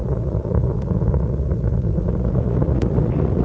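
Low, steady rumble of the Space Shuttle's solid rocket boosters and main engines during ascent, heard from a distance, with a faint steady hum above it.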